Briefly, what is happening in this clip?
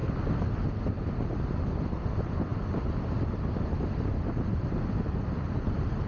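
Car driving along an asphalt road: a steady rush of tyre and wind noise, with wind buffeting the microphone.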